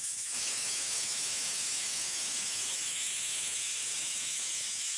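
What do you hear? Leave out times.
Aluminium stovetop pressure cooker hissing steadily on the flame.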